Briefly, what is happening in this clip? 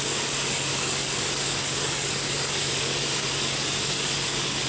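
Band sawmill running with a steady, unchanging drone, a constant low hum under it and a thin high whine above.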